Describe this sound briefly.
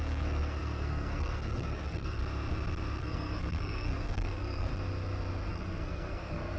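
Adventure motorcycle's engine running at road speed with heavy wind rush on the rider's camera microphone.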